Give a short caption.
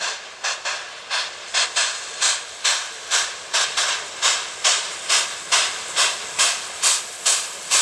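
PKP Pt47 2-8-2 steam locomotive hauling a passenger train past.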